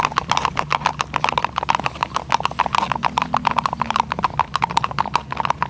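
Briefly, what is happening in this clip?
Hooves of two Icelandic horses tölting on ice.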